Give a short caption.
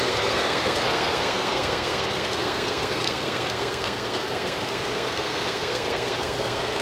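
Steady rain falling on a wet yard, an even hiss that does not let up.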